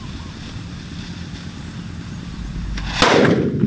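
A paper firecracker (mercon) on a stick goes off: one loud, sharp bang about three seconds in, then a second, smaller bang under a second later, each with a short tail dying away.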